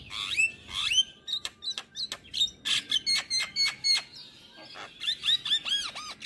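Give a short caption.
Javan myna singing: bursts of rapid, repeated chattering notes and whistles, with short pauses between bursts.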